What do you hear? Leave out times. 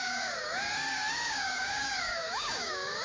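GEPRC CineLog 35 cinewhoop drone's brushless motors and ducted propellers whining in flight, a loud steady buzz.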